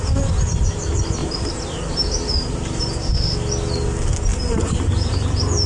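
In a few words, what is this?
honeybees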